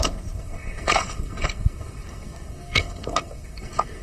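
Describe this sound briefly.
A shovel and a pick digging stony dry soil, with earth thrown into a metal wheelbarrow. Irregular scrapes and sharp strikes.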